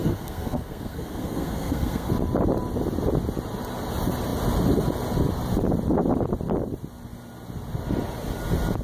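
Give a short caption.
Gusty wind buffeting the microphone, in uneven surges.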